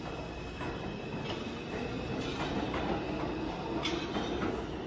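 New York City subway train on the IRT Lexington Avenue line moving through the station: a steady rumble of wheels and running gear, with a few sharp clanks along the way.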